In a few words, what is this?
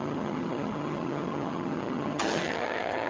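rifle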